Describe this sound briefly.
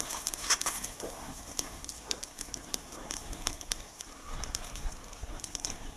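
Untreated dry hay burning, giving a faint crackle of scattered sharp pops and snaps.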